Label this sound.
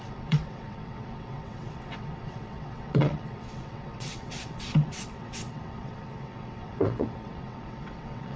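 spray can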